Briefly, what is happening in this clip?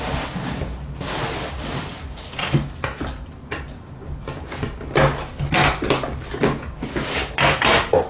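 Hands unpacking and opening a hockey card box on a glass counter: irregular clicks, rustles and scrapes of packaging being handled.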